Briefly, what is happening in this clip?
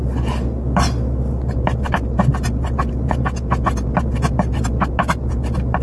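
Kitchen knife chopping raw scallops on a wooden cutting board.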